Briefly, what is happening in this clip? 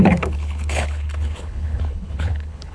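Fishing gear being handled and unpacked from a plastic sled on the ice: scattered clicks and rustles.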